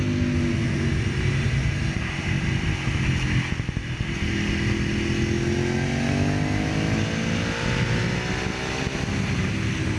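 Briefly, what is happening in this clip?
Ducati 1098's 1099 cc L-twin engine at racing speed on track, its pitch climbing repeatedly as it pulls through the gears and falling back when the throttle closes for corners.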